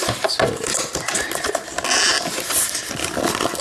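Fingers working at the flap of a cardboard collector box that is hard to open: a run of light clicks and taps, with a brief scratchy rasp of cardboard about two seconds in.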